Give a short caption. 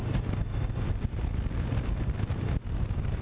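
Honda CB500X's parallel-twin engine running steadily at cruising speed, with wind rushing over the microphone and road noise.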